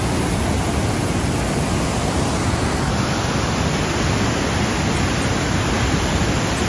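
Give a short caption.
Huka Falls on the Waikato River: a loud, steady rush of white water pouring through the narrow rock chasm.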